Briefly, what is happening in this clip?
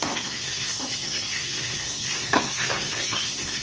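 A knife cutting the crusts off slices of bread on a wooden cutting board, with a few soft knocks as the blade meets the board, over a faint steady hiss.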